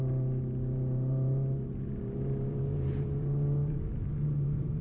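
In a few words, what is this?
car engine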